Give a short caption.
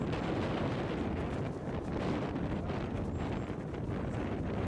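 Steady wind buffeting the camera microphone, a low rumbling rush.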